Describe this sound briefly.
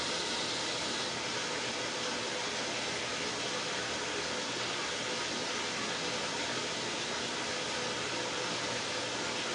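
Washing machine with water pouring into its drum and churning, a steady rushing hiss over a steady hum.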